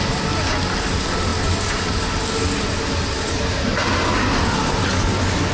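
Detachable gondola terminal machinery running with a steady low hum, and a sharp clatter about three and a half seconds in, with a lighter one a second later, as a cabin's Agamatic detachable grip runs into the terminal.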